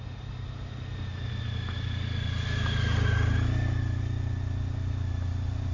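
Honda ST1300's V4 engine as the touring motorcycle rides up close, getting louder to a peak about three seconds in, then running steadily at low revs.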